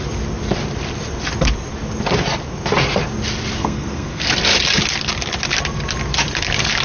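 Plastic garbage bags and cardboard rustling and crinkling as someone rummages by hand through a dumpster, with a few sharp knocks in the first half and denser, continuous crinkling from about halfway through.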